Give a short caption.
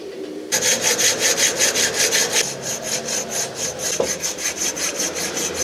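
Hand files rasping back and forth over a ribbed metal shovel knob clamped in a bench vise, in fast, even strokes.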